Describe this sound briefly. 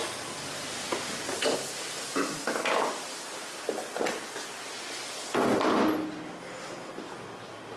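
A Mitsubishi Lancer's hood being unlatched, lifted and propped open.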